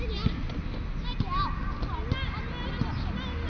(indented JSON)
{
  "title": "中城國小, Yuli Township - Children In the school",
  "date": "2014-09-07 17:35:00",
  "description": "In the school, Children",
  "latitude": "23.32",
  "longitude": "121.32",
  "altitude": "137",
  "timezone": "Asia/Taipei"
}